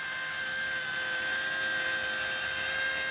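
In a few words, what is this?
whine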